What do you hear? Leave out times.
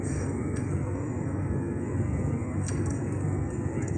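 Car driving, heard from inside the cabin: a steady low rumble of engine and tyre noise.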